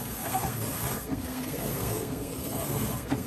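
Airport luggage-wrapping machine running: its turntable spins a hard-shell suitcase while plastic stretch film pulls off the roll and rubs around it, a steady noisy rush with a faint low hum.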